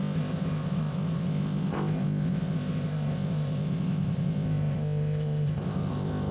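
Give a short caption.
Kawasaki Versys 650 parallel-twin engine running loud through a Delkevic full exhaust with an oval carbon silencer, holding fairly steady revs.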